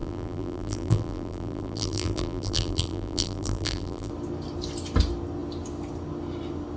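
Soggy, water-soaked Doritos sliding out of a tilted pot into a cloth strainer, with wet drips, squishes and a quick run of small splats in the middle. Two dull knocks come a little over half a second in and again about five seconds in.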